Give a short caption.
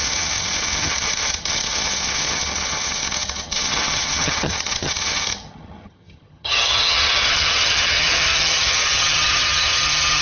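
MIG welder crackling as it fills old holes in a steel fender against a copper backing paddle, with sharp pops and a few stops and restarts.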